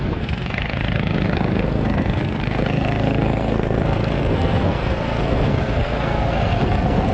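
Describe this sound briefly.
Go-kart motor heard from on board at racing speed, its pitch rising along the straights and falling back into the corners.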